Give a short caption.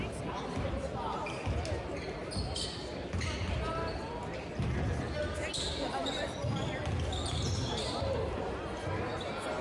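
Basketball game in a gym: a ball bouncing on the hardwood floor with repeated low thumps, high shoe squeaks and voices echoing in the hall.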